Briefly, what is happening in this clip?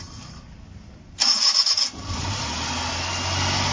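Suzuki F10A 1-litre four-cylinder petrol engine being started: the starter motor whirs briefly.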